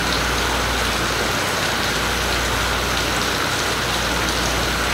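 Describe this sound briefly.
Steady rain falling onto marina water and docks, an even hiss with a few single drips standing out, picked up by a phone's built-in microphone.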